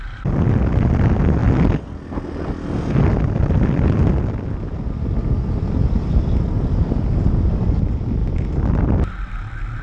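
Pit bike ridden at road speed, wind buffeting the microphone over the engine; the sound jumps abruptly louder about half a second in, drops at about two seconds, and falls back near the end.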